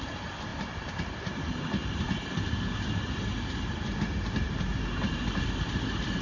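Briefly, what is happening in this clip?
LNER InterCity 225 train of Mark 4 coaches rolling past, with steady wheel-on-rail noise from the coaches.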